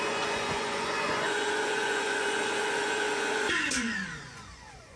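Electric air pump running steadily as it inflates an air mattress, then switched off with a click just under four seconds in, its pitch falling as the motor spins down.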